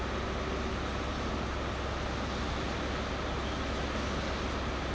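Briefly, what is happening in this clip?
Steady ambient noise of a large railway station.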